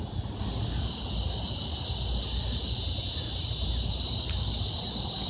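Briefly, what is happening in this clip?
Cicadas buzzing high and steady.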